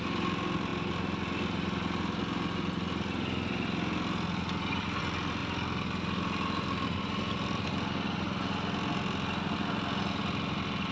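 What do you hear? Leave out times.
Small engine running steadily at a constant speed, powering a boat's net hauler as it winds a fishing net in from the sea.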